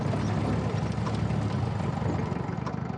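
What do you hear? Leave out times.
Car engine running steadily.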